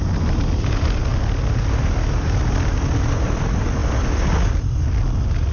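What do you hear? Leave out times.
Husqvarna FE350 dirt bike riding along, its single-cylinder four-stroke engine running under a loud, steady low rumble with no letup.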